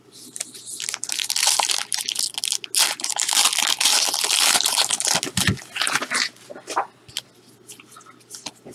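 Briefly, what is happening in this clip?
Trading card packaging being torn open and crinkled by hand.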